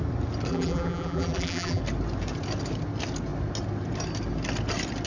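Metal hand tools and sockets clinking and rattling as they are rummaged through in a soft tool bag, with many short irregular clicks over a steady low rumble.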